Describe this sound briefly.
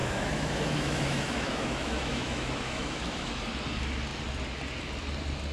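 Rainy street ambience.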